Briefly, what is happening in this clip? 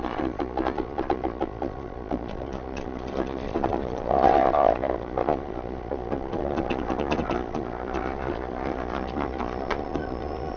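DBR-class diesel locomotive rolling slowly along the track: a steady diesel engine drone with wheels clicking and clanking over the rails. It grows louder as the locomotive draws near.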